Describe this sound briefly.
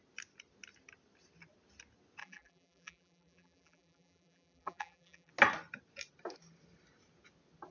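Clicks and knocks of a plastic toy train's parts and small metal screws being handled and set down on a table.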